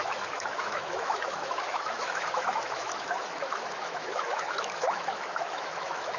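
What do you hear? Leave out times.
Water trickling and babbling steadily like a small stream, with many small quick splashes.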